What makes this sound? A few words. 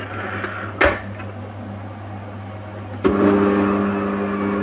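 stand mixer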